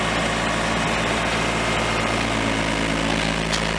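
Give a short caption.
Case 445 skid steer's four-cylinder diesel engine running, its pitch and load stepping up and down several times.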